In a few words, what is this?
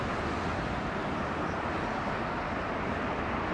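jet engine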